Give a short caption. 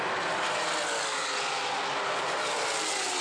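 GT4 race cars passing at speed one after another, their engine notes overlapping and each falling in pitch as it goes by.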